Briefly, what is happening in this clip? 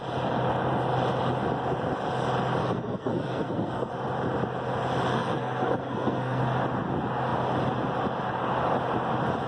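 Farmall diesel tractor engine running steadily on the road, mixed with heavy wind noise on the microphone of a following car.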